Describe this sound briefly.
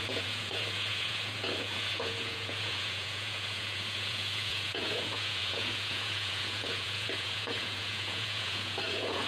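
Chopped vegetables (onion, carrot, tomato, green chilli, curry leaves) sizzling steadily in hot oil in a metal kadai, with a spatula stirring them and scraping against the pan at irregular intervals.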